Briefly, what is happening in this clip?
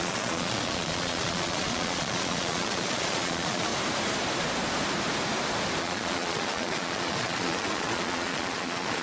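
Nunobiki Falls' Ontaki waterfall pouring down a rock cliff: a steady, dense rush of falling water.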